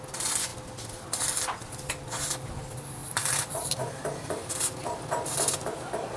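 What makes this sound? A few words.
scraping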